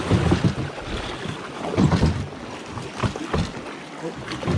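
River water rushing and splashing around a small fishing boat, with a few irregular low knocks and thumps against the hull.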